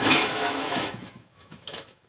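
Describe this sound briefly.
Handling noises from working inside an open desktop PC case.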